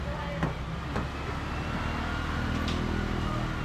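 Steady low mechanical drone under market noise, with a few sharp knocks from a knife cutting fish on a board.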